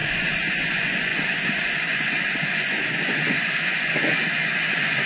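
Steady rush of river water pouring over a low dam spillway and through shallow rapids: an even hiss with little low rumble.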